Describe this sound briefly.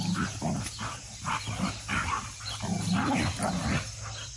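Three dogs play-fighting.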